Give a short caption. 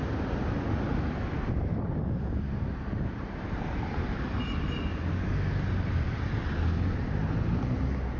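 Steady road traffic at a busy multi-lane avenue intersection, with car engines and tyres passing close by one after another.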